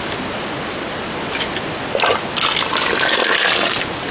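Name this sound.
pouring pulp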